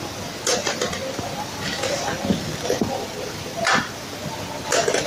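Small kitchen knife slicing rounds off an eggplant held in the hand: a few faint clicks as the blade cuts through, the loudest about four seconds in, over near silence.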